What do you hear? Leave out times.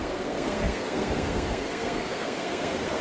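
Heavy tropical downpour: a steady, dense hiss of pouring rain.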